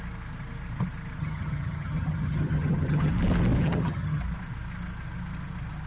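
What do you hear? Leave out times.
Off-road vehicle's engine running at low speed as it crawls along a muddy, rocky trail, the low rumble rising and falling, with a few louder bursts of noise from the rough ground along the way.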